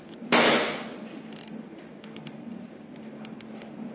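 A PCP air rifle fires one shot about half a second in, a sharp report with a short decay. Several light mechanical clicks follow over the next few seconds.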